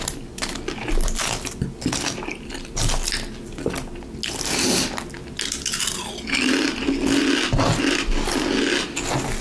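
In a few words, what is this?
chewing chips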